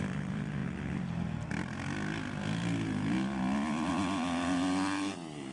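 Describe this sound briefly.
Motocross dirt bike engines revving hard and dropping off again and again as the bikes accelerate, shift and back off.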